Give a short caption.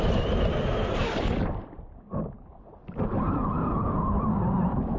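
Electric RC car driven hard over gravel and pebbles, heard up close from on board: a dense rush of tyres churning stones under the motor's whine, which rises in pitch at times.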